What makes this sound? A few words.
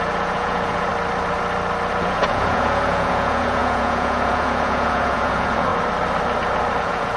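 car engine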